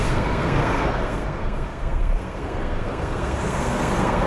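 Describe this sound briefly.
City transit bus's diesel engine running as the bus drives and passes close by.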